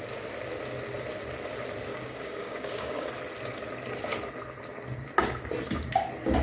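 Cowpea curry simmering steadily in an open pressure cooker pot. About four seconds in, thick coconut milk is poured in from a plastic jug. Then a spoon stirs it, clicking and knocking against the pot.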